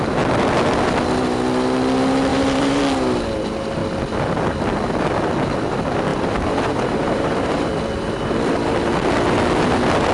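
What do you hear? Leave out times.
Rushing wind and rolling noise of a recumbent trike coasting fast downhill on asphalt.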